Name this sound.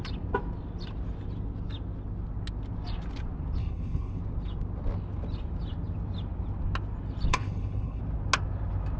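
screwdriver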